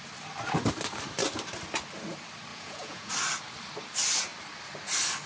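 Rubbery squeaks and a sharp snap from a latex balloon being handled at its neck, then a woman blowing up the balloon by mouth, with a breath of air about once a second.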